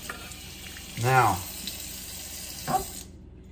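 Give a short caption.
Kitchen faucet running into a stainless-steel sink while a cutting board and fish fillet are rinsed under the stream. A few sharp knocks.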